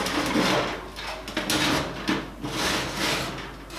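Metal oven rack and baking tray scraping and clinking as a tray of vegetables is handled and slid into the oven, with a few short knocks.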